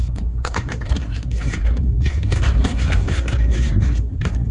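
Paper banknotes rustling and long acrylic nails clicking and tapping on a clear plastic binder pocket as cash is stuffed into the envelope, in many short, irregular clicks and rustles.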